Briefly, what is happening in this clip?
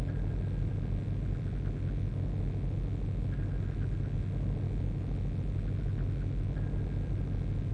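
Harsh noise: a dense, unbroken low rumble.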